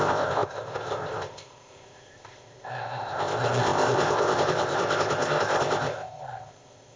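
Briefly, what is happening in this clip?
Singer electric sewing machine stitching through layers of felt in three runs.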